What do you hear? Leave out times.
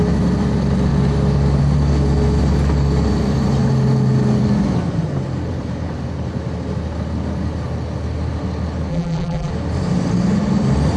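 Cummins ISC straight-six diesel of a 1999 NovaBus RTS transit bus, heard from on board: idling steadily.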